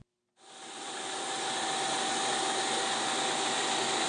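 Vertical milling machine running with a steady hiss and a thin steady whine, cutting the radius around a part clamped on the rotary table. It starts about half a second in and rises over a second to a steady level.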